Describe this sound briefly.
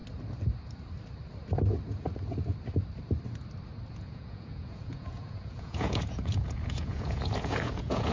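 Wood campfire crackling and popping.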